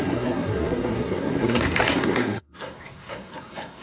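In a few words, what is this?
printer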